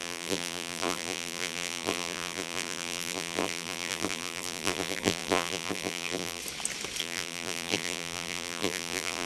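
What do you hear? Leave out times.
Steady rain, with a dense scatter of separate drops striking close by over an even hiss.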